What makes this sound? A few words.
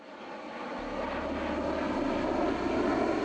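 fighter jet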